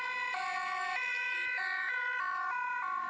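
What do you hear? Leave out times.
Dutch ambulance two-tone sirens on an urgent run, switching steadily between a high and a low note.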